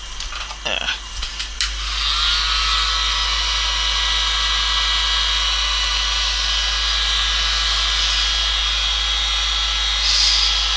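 Heat gun switched on with a click about one and a half seconds in, its fan spinning up and then blowing hot air steadily, heating an iPhone 4S screen to loosen its adhesive bonding strip. A little handling clatter comes before it.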